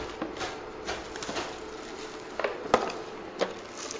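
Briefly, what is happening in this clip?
Paper lids being peeled off instant-noodle cups and plastic seasoning packets handled, making scattered clicks, crinkles and taps over a steady hum.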